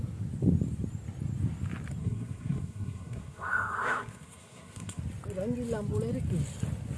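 Low, irregular rumbling noise on the microphone, with a short higher pitched call about halfway through and a brief low voice sound a couple of seconds later.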